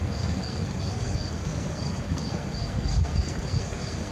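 Outdoor night ambience: a steady low rumble with a faint high chirp repeating evenly, about three times a second.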